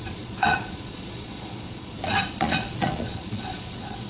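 A spatula stirring and scraping sliced onion, garlic and cumin seeds around a dry non-stick wok, with sharp knocks of the spatula against the pan that ring briefly. The loudest knock comes just under half a second in, and a cluster of them comes about halfway through.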